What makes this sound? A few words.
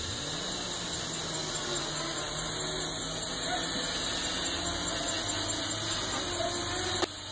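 quadcopter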